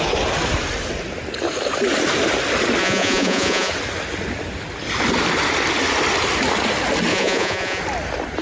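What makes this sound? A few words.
waves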